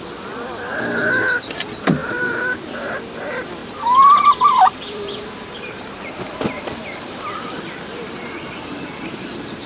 Võnnu Parish, Tartu County, Estonia - Animal farm, chickens
visiting the animal farm with the kids